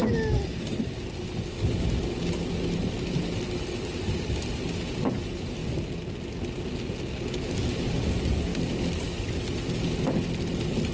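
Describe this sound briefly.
Inside a moving car in the rain: a steady low rumble of engine and tyres on the wet road, with rain on the windscreen.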